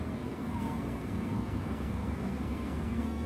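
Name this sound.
room ambience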